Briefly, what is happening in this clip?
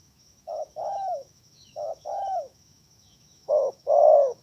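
Spotted dove cooing.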